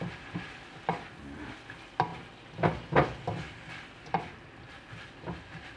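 Shredded roast chicken sizzling with onion and garlic in a hot metal pan, stirred with a wooden spatula that scrapes and knocks against the pan in irregular strokes.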